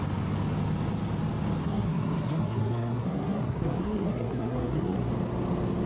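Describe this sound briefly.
Light single-engine aircraft's piston engine and propeller droning steadily inside the cabin on final approach, the engine note shifting pitch a few times as power is adjusted.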